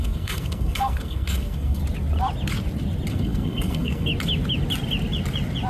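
Muscovy duck hen with her ducklings: a few short, low clucking calls, and from about two-thirds of the way in a fast run of high peeps, about six a second, from the ducklings. Under them a steady low rumble and scattered sharp clicks.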